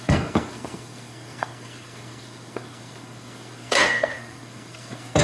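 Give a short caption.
Plate-loaded metal dumbbells clanking against each other and being set down on the floor.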